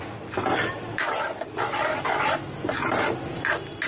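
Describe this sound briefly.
Steel ladle stirring a thick spinach-and-mustard-greens puree in a metal kadhai.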